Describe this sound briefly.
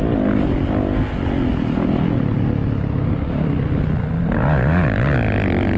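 A vehicle engine running hard and revving up and down continuously.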